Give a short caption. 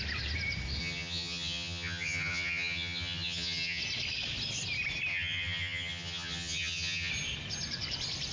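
Spring chorus of many songbirds chirping and trilling at once, over a low steady rumble.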